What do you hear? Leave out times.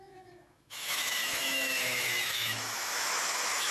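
Angle grinder with an abrasive disc grinding rust off the steel frame of an old hacksaw, a steady loud hiss with a faint whine.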